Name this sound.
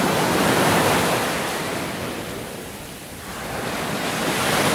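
ocean waves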